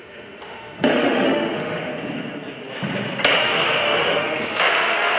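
Rattan sword blows landing in armoured sparring: three sharp cracks, about a second in, at about three and a half seconds, and near the end.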